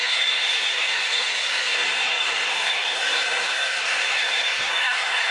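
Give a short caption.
Revlon oval hot-air dryer brush running: a steady rush of air with a steady whine from its fan motor.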